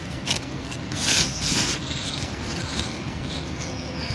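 Cut pieces of cardboard handled and slid on a tabletop: a light tap, then two brief papery scrapes about a second in, and faint ticks after.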